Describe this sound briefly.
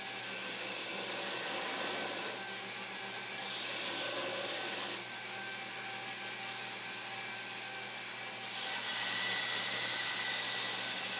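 Belt grinder running steadily while a steel chef's knife blade is pressed against the belt to grind its profile.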